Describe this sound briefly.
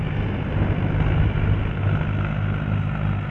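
Ursus C-360-3P tractor's four-cylinder diesel engine running steadily under load while pulling a harrow across dry ground.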